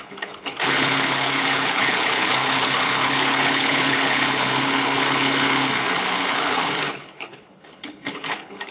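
HIGHTEX 9517UL heavy-duty walking-foot zigzag industrial sewing machine running steadily at high speed for about six seconds, zigzag-stitching through 1 mm upholstery leather, then stopping. A few light clicks come before and after the run.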